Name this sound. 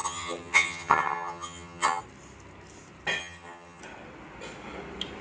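spoon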